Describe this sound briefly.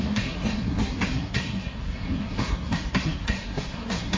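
Express train passenger coaches rolling past, their wheels clicking over rail joints in a rapid, uneven clickety-clack over a steady rumble.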